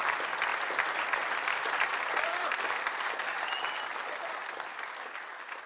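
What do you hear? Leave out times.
Concert audience applauding steadily, a dense crackle of many hands clapping.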